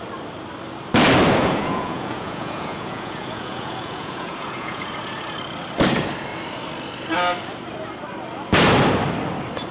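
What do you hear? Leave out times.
Fireworks going off overhead: four sharp bangs.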